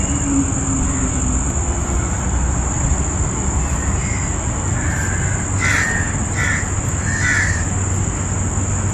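Steady high-pitched insect drone, with three short bird calls about five and a half to seven and a half seconds in.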